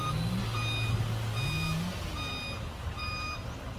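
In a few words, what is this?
reversing alarm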